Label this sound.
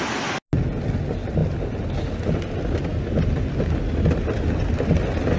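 floodwater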